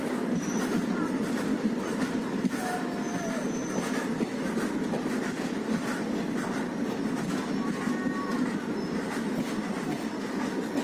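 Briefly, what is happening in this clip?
Passenger train running along the track, heard from the side of one of its coaches: a steady rumble of steel wheels on rail with rapid clicking over the rail joints and a few brief, high wheel squeals.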